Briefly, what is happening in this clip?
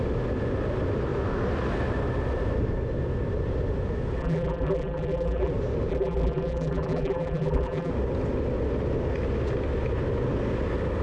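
Steady low rumble of engine and tyre noise from a vehicle driving along a town street, unchanging throughout.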